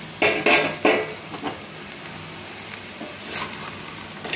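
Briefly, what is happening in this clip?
Vegetables and semolina frying in oil in a kadai with a soft, steady sizzle.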